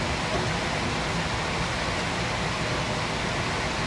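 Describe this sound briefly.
A steady, even rushing hiss of background noise.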